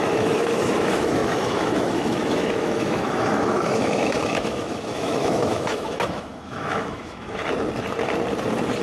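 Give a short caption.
Skateboard wheels rolling over rough asphalt and concrete, broken by several sharp clacks as boards are popped, flipped and landed. The rolling noise cuts out briefly a few times between clips.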